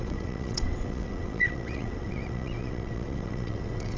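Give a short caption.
Ospreys at the nest giving a few short, high chirps over a steady low hum.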